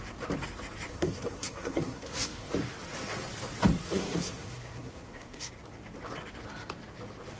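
Soft footsteps and clothing rustle, with a dull thump about four seconds in as a person sits down on a sofa.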